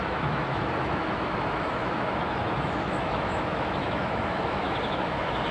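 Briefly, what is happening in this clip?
Birds chirping over the steady rolling noise of a distant container freight train hauled by a Siemens Taurus electric locomotive as it approaches.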